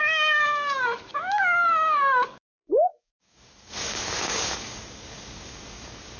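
Two cat meows, each sliding down in pitch, then a short rising pop, followed by a steady hiss of background noise, left over from noise reduction and sounding faintly like running water.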